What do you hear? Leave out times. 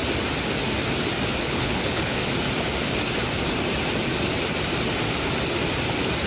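Small waterfall cascading over rocks into a stream: a loud, steady, unbroken rush of water.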